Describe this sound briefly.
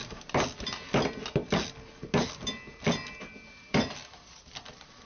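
Ratchet wrench clicking in quick irregular bursts, with metal clinks of the socket, as a stiff nut is slowly worked loose.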